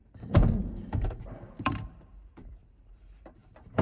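Metal clunks and knocks from handling a car's hybrid battery pack and its steel casing: one heavy thud about half a second in, then a few sharper knocks, one near two seconds and one near the end.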